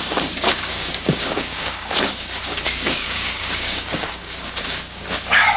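Rustling of bedclothes and body movement, with several sharp clicks and soft knocks and a short squeak near the end.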